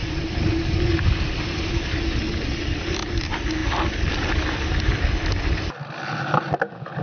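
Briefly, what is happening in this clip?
Mountain bike rolling fast down a dry dirt trail: tyres crunching on loose gravel, chain and frame rattling, clicking, and heavy wind rumble on the action camera's microphone.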